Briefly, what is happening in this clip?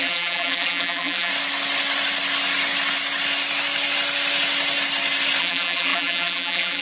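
Hydraulic diamond chainsaw cutting into a concrete block: a loud, steady grinding whine over a constant hum, unbroken throughout.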